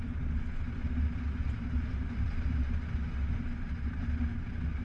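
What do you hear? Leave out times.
Motorcycle engine running at a steady cruise on a gravel road, a constant low drone that holds its pitch, with road noise.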